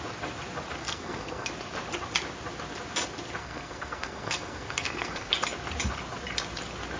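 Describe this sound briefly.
Eating sounds: chewing and slurping of spicy mixed noodles and boneless fried chicken, with many small scattered clicks from mouths and chopsticks on plates.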